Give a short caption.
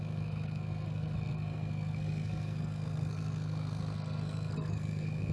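An engine running steadily, a constant low drone.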